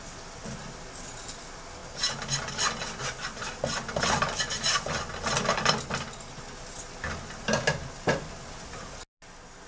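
Spatula stirring and scraping cumin seeds and asafoetida around a nonstick kadai in a little hot oil: a quick run of scrapes that starts about one and a half seconds in and lasts a few seconds. Two sharper knocks of the spatula on the pan follow near the end.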